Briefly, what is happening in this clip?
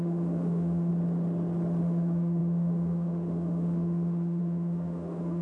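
A steady engine drone at one constant low pitch, with a fainter overtone above it and no revving or change of speed.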